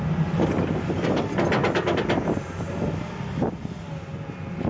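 Komatsu excavator's diesel engine running under load as the bucket lifts a load of soil out of the ditch and swings away, with a run of clattering knocks from about a half to three and a half seconds in.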